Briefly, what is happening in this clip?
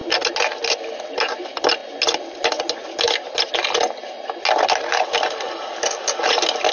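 Dishes and utensils clinking and knocking together at an irregular pace as they are handled while washing up by hand.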